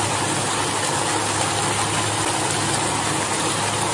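Steady sizzling and simmering of chicken masala cooking in oil in a nonstick pan, with a low steady hum underneath.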